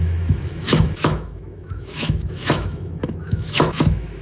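Kitchen knife cutting through a raw root vegetable onto a wooden cutting board: about six sharp chops, spaced unevenly and mostly in pairs.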